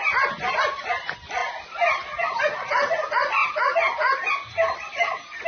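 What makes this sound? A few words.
dog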